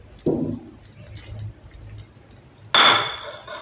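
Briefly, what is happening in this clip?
Kitchenware clinking around a steel saucepan as bread is stirred into milk.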